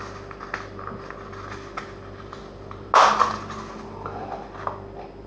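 A small razor case being handled: faint rustles and small ticks, with one sharp click about three seconds in.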